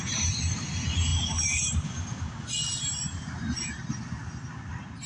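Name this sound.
freight train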